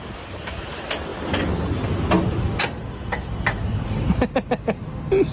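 Metal knocks on the self-starter motor of an old 4x4 jeep that will not start: the starter is being struck to get it to turn. A string of sharp irregular knocks, with a quick run of about five near the end, over a steady whir.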